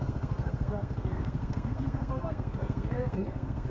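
Motorcycle engine idling steadily, with a rapid even pulse.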